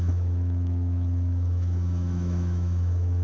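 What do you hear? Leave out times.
Antonov An-26's twin turboprop engines at takeoff power in the initial climb, heard inside the cockpit: a loud, steady low drone with a slow, uneven throb from the two propellers beating against each other.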